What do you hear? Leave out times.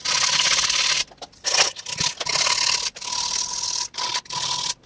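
Hand sanding of the steel jaw of an antique monkey wrench clamped in a bench vise.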